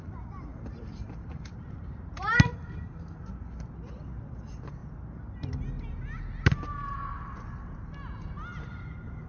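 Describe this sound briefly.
A rubber ball thumping against a brick wall and bouncing on asphalt.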